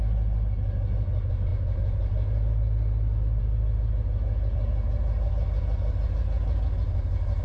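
Chevrolet K30 squarebody wrecker's gasoline engine idling steadily while its EFI is tuned and its ignition timing is set.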